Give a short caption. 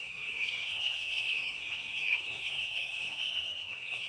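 Many whistling fireworks going off at once: a continuous chorus of short, overlapping shrill whistles, each falling in pitch.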